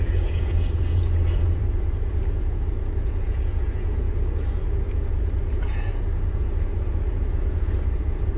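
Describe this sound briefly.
Steady low rumble of a diesel truck engine heard inside the cab, swelling a few times.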